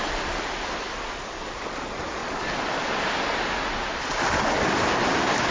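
Steady rushing wash of ocean waves and surf, growing louder about four and a half seconds in.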